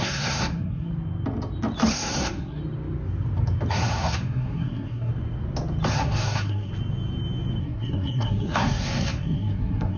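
Cordless drill/driver running in about five short bursts, roughly two seconds apart, backing out the top-cover screws of a power amplifier to open it up.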